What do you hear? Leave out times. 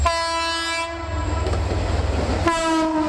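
Bilevel commuter train passing close by, a heavy low rumble with wheel clatter on the rails.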